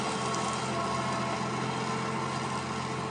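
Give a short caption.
John Deere 7260R tractor's six-cylinder diesel engine running steadily under the load of a seven-furrow Kverneland LO 100 on-land plough working the soil.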